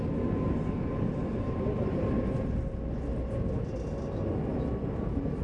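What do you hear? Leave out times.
Interior running noise of a Stockholm X10 electric commuter train: a steady low rumble with a whine that climbs slowly in pitch as the train gathers speed, plus scattered light clicks.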